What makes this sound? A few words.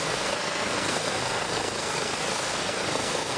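helicopter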